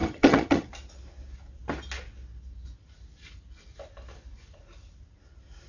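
Plastic self-watering pot parts being handled: a few light knocks and scrapes in the first two seconds, then faint rustling.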